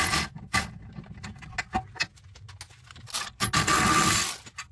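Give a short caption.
Ratchet wrench clicking and metal tools clinking on a BMW E46 front brake caliper as its 16 mm caliper bolts are undone. The clicks are scattered.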